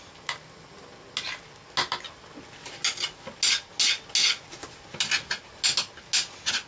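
Knife chopping cooked chicken on a cutting board: a run of sharp, irregular knocks, sparse at first, then quicker at about three a second.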